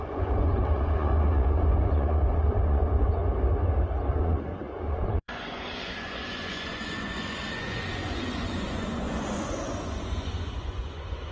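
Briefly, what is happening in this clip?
A jet airliner just landed and decelerating on the runway.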